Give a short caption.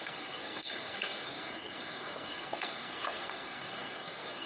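Insects chirping steadily: a continuous high buzz with short, evenly repeated chirps, broken by irregular sharp clicks and taps.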